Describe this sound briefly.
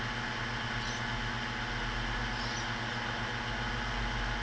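The JJRC X1 quadcopter's four brushless motors, just armed, spin propellers at idle on the ground: a steady whine with several tones at once.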